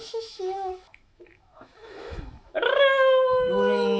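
A young child's long high-pitched squeal, held for nearly two seconds and falling slightly in pitch. A lower voice joins near the end.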